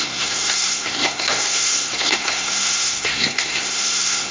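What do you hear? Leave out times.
Hand floor pump inflating a bicycle tyre.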